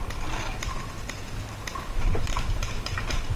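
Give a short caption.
Irregular clicks and pops of paintball play.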